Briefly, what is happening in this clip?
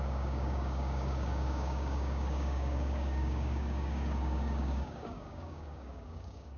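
Komatsu motor grader's diesel engine running steadily under load as its blade pushes and spreads gravel, a deep steady drone over a rush of gravel noise.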